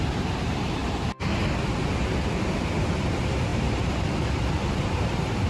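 Steady roar of Niagara's Horseshoe Falls, heavy water pouring over the brink and crashing into the plunge pool. It breaks off for an instant about one and a half seconds in.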